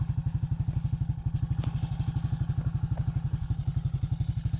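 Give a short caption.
ATV engine idling steadily, with a few scattered knocks and clatters from handling gear.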